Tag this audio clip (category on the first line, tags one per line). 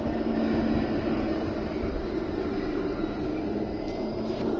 Sound effects > Vehicles
tramway
transportation
vehicle